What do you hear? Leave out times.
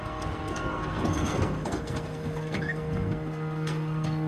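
Garbage truck's container lifter at work.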